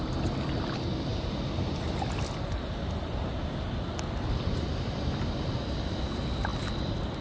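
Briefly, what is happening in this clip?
Wind rumbling on the microphone over the water sounds of an inflatable kayak being paddled, the paddle blades dipping and splashing, with scattered small clicks and drips.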